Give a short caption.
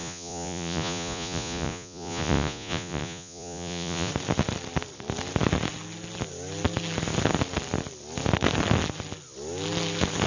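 A 42cc backpack brush cutter (type 542RBS) cutting grass.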